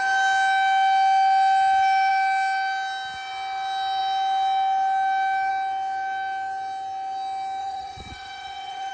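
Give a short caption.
Federal Signal 2001-SRNB rotating electromechanical warning siren sounding its steady alert tone. It holds one pitch throughout, swelling and fading in loudness as the single horn turns.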